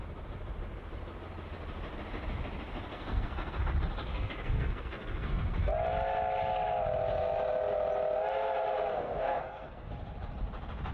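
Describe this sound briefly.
Steam train hauled by Victorian Railways locomotives Y112 and K153 running towards the listener, its exhaust rumbling throughout.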